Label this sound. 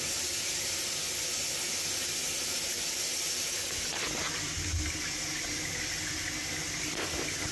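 draining water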